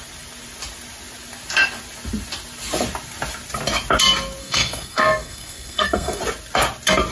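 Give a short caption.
A metal ladle and spatula scraping and clinking against a cooking pan, with chopsticks tapping, while noodles and vegetables are lifted out and served onto a plate.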